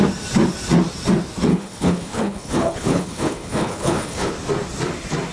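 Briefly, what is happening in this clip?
BR Standard Class 2MT 2-6-0 steam locomotive No. 78022 gives a short whistle and pulls away with its train.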